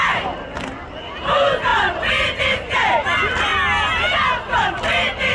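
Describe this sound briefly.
A group of cheerleaders shouting a cheer together, many voices at once in rhythmic calls.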